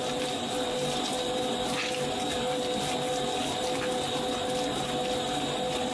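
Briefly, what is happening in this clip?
Stand mixer running steadily with a constant whine, its spiral dough hook kneading brioche dough while eggs are added.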